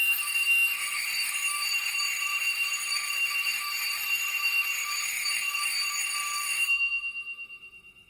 An old telephone ringing. Recorded by our tech crew with a 1970's era phone for a theatrical play at our school.